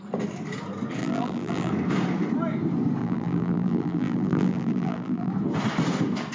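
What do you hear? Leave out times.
Muffled, indistinct voices over a steady low rumble.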